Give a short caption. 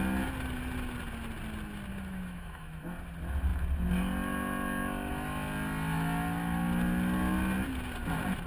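Honda Civic EK4 VTi's 1.6-litre DOHC VTEC four-cylinder engine driven hard, its pitch climbing in long pulls and dropping sharply several times at the gear changes.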